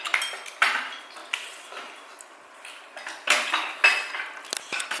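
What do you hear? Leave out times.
Spoons and chopsticks clinking and knocking against bowls and dishes during a meal, with many irregular short clinks.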